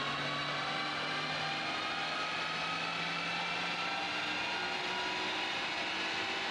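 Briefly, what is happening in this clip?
2022 Honda Civic Si's 1.5-litre turbocharged four-cylinder at full throttle on a chassis dyno, fitted with a Spoon Sports drop-in intake filter and running a Hondata FlashPro CARB tune.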